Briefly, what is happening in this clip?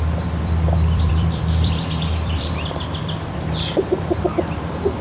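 Garden birdsong.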